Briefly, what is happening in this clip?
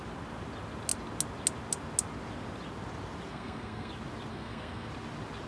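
Male Platypedia putnami cicada wing-clicking, its mating call.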